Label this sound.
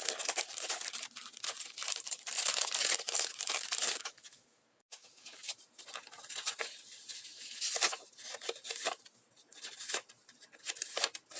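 sticker packet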